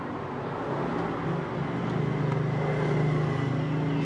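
A motor vehicle engine running with a steady low hum that swells gently toward the end.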